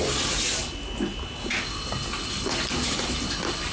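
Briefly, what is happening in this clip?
Close mouth sounds of eating chicken feet by hand: sucking, lip smacks and many small clicks from chewing.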